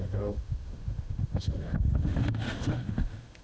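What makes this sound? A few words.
boat motor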